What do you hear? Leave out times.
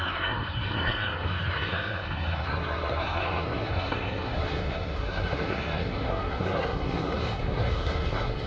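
Boeing 757 airliner's twin turbofan engines on final approach.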